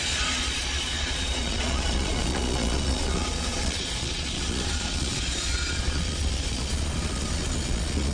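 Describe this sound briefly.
Freight train of GE diesel locomotives passing close by on a curve.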